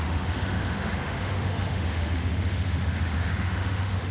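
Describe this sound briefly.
Highway traffic passing close by: cars and trucks going past.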